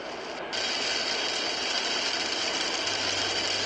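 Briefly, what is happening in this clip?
Heavy rain drumming on the car's roof and windshield, heard from inside the cabin as a dense, steady hiss-and-patter.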